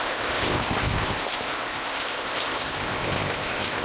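Steady rain falling, an even hiss with scattered drop ticks. There is a louder low thud about half a second in.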